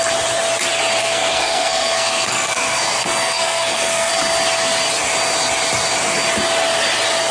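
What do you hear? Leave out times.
Hart stick vacuum running continuously on carpet: a steady motor whine with a high tone over the rush of air.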